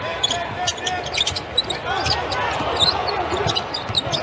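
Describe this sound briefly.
Court sound of a basketball game: a ball dribbling on the hardwood floor and sneakers squeaking.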